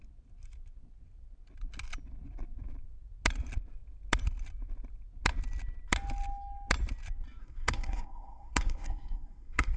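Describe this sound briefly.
Benelli Supernova pump-action shotgun being loaded shell by shell into its empty magazine tube, with soft clicks and rustling.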